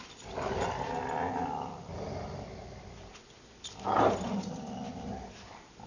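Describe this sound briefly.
Dogs growling in play during a tug-of-war over a rag, in long growling stretches broken by short pauses.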